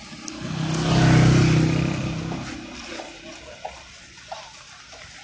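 Road traffic heard from inside a moving car: a vehicle's engine and tyre noise swells to a peak about one and a half seconds in and fades away. A lower, steady road hiss with a few small knocks follows.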